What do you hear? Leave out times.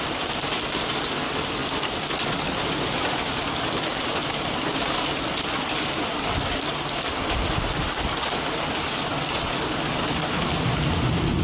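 Steady rain during a thunderstorm: an even hiss of falling water with scattered sharp drips.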